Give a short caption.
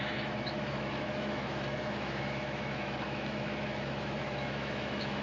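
Tractor engine running steadily under load, driving a rear-mounted rotary tiller (rotavator) that churns dry, clodded soil: a constant, even drone.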